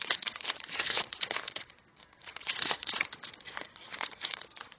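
Foil wrapper of an Upper Deck Allure hockey card pack crinkling and tearing as it is worked open by hand, with a brief pause about two seconds in.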